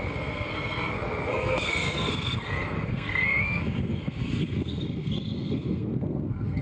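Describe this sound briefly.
Arrma Big Rock electric RC monster truck driving on a dirt track: its motor and drivetrain whine rising and falling in pitch with the throttle over and over, over the rumble of its tires on the dirt.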